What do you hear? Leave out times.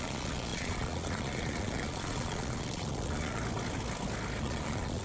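Class 42 'Warship' diesel-hydraulic locomotive hauling its train on its one remaining Maybach V12 engine: a steady low engine drone under a constant rush of wind and wheel noise, heard from a window just behind the locomotive.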